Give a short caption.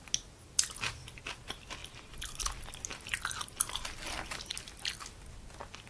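Close-miked chewing and wet mouth sounds of someone eating sauce-smothered loaded fries with grilled onions, as in an ASMR eating recording. Many irregular sharp clicks and smacks run throughout.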